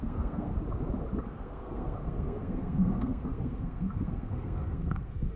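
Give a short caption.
Muffled underwater rumble of water moving around a camera's waterproof housing, with a few sharp clicks through it.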